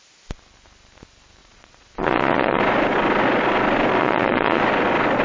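Rapid automatic gunfire from a helicopter's weapons: a steady, dense roar that starts suddenly about one and a half seconds in, after a couple of faint clicks.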